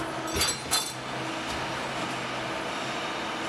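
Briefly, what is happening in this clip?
ZYMT 6 mm × 3200 mm hydraulic swing beam shear running with a steady hum while it cuts steel plate.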